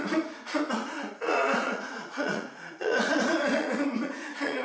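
A man's voice making loud, wordless vocal noises in irregular drawn-out phrases.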